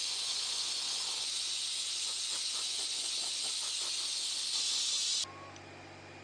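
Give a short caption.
Soda-blasting gun hissing loudly as it blasts a Weber 40 DCOE carburettor body with air and baking-soda media.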